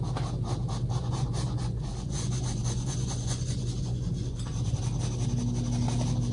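Palette knife scraping across a wet oil-painted canvas: a faint, repeated scratchy rasp as the blade is pulled flat across the surface, over a steady low hum.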